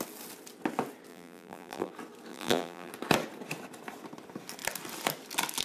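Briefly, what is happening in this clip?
Plastic shrink wrap crinkling and tearing as it is stripped off a cardboard box of trading cards, and foil card packs crinkling as they are taken out of the box, with a few sharper clicks.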